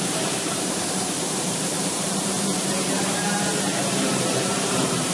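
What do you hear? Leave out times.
Pneumatic orbital sander running on a sheet-metal tabletop: a loud, steady hiss of exhaust air.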